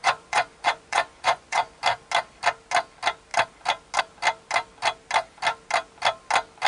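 Even, clock-like ticking, about three and a half ticks a second, over a faint steady hum.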